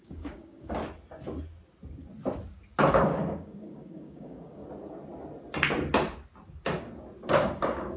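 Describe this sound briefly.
Pool shots on a bar table: a series of sharp clacks of the cue tip on the cue ball and ball on ball, with thuds and rolling rumbles as balls drop into the pockets and run through the table.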